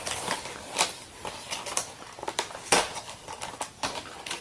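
Cardboard collector's box being pried open by hand: scattered crackles and sharp snaps of the card, the loudest right at the start, about a second in and about three seconds in.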